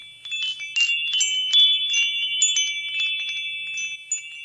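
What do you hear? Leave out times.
Wind chimes ringing softly.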